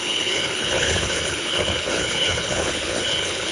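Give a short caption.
A few light knocks.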